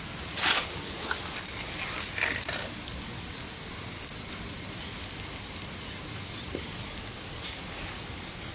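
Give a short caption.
A steady high-pitched insect drone that slowly grows louder.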